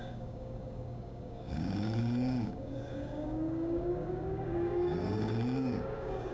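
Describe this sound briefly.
A sleeping woman snoring.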